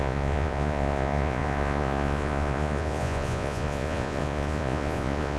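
Double-stack container cars of a CN intermodal freight train rolling past, with a steady noise of steel wheels on the rails.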